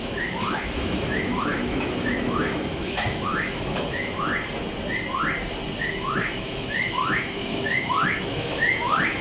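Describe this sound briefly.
Automatic paper sheet stacker running.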